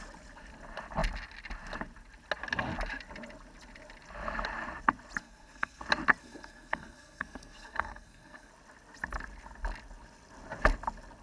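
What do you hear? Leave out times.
Water splashing and slapping against the hull of a small sailing dinghy under way, with irregular sharp knocks.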